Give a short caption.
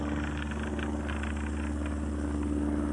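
Piel CP 301 Emeraude light aircraft's piston engine and propeller running steadily as the plane flies away after a low pass, the engine note fading gradually.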